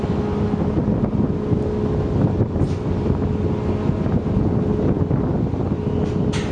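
Wind buffeting the microphone over the steady low rumble of a large car ferry's engines and deck machinery while it lies at the berth with mooring lines out. A faint steady hum runs under it, and there are two short hisses, about three seconds in and near the end.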